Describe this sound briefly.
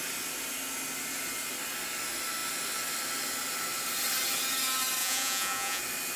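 Electric cast saw cutting off an arm cast.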